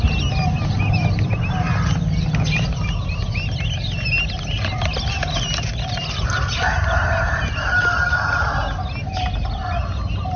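Newly hatched Japanese quail chicks peeping: many quick, high chirps overlapping throughout, with a louder, lower run of calls about six to eight seconds in.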